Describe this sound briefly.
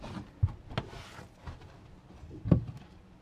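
Wooden floor hatch cover over a bilge access being handled.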